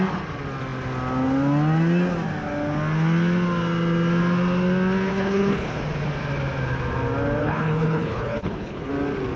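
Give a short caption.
1983 Yamaha Excel III snowmobile's two-stroke engine under way, its pitch climbing each time the throttle is opened and dropping back when it is eased off, again and again. It runs on carburettor jets the owner calls the worst he has ever seen.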